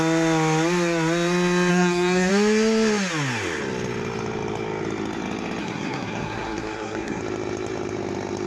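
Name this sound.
chainsaw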